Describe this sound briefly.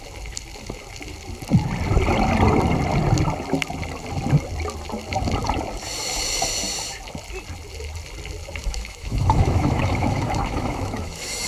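Scuba diver breathing through a regulator, heard underwater: a short hiss on each inhale.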